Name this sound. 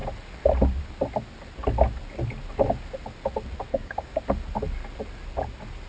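water lapping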